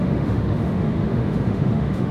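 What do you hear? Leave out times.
Steady cabin noise of an airliner in cruise, heard from inside the cabin: a low, even rush of jet engines and airflow, with a faint steady high tone above it.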